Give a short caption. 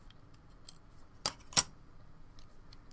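Light clicks and taps from handling small metal insert nuts and a carbon fiber frame plate on a cutting mat. A few sharper clicks stand out.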